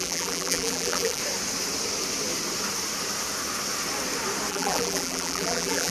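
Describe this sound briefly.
Indistinct chatter of diners at nearby tables over a steady hiss.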